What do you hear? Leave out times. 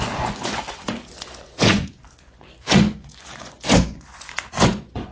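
Hands squeezing, stretching and folding a large mass of thick slime mixed with foam beads and sprinkles, giving sticky squelches, sharp pops and crunchy crackling in irregular bursts.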